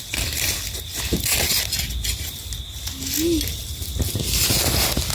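Dry leaf litter and twigs crackling and rustling as they are disturbed while gathering termite mushrooms, in many small irregular crackles.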